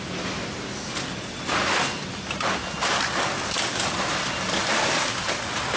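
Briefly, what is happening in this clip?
Loose aluminum cans clattering as they are tipped out of plastic bags into a steel hopper and carried up a conveyor belt: a dense rattle of many small metal knocks.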